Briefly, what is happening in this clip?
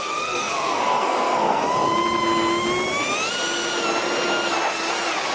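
Brushless motors and propellers of a 6S FPV quadcopter whining in flight. The pitch rises and falls with the throttle.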